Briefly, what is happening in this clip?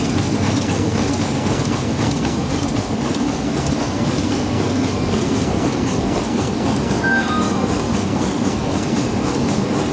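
Sheet-fed offset printing press running, a fast, steady rhythmic clatter from its sheet feeder and rollers.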